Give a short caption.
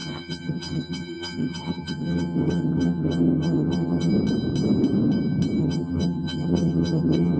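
Westinghouse teardrop level-crossing bell ringing with rapid, evenly spaced strokes.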